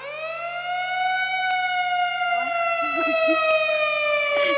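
A siren wailing: one long tone that climbs quickly at the start, then slowly sinks in pitch, with faint voices underneath.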